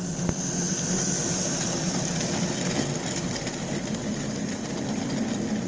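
Hornby OO gauge Class Q1 model locomotive running past: a steady electric-motor whine with the low rumble of wheels on the track, loudest as it goes by about a half to two and a half seconds in. Two sharp clicks, one about half a second in and one near the end, as the wheels run over the track.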